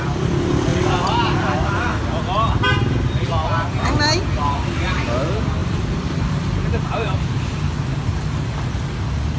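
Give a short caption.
Steady street traffic noise of passing motorbikes and cars, a constant low rumble with an occasional horn toot, and people talking in the background.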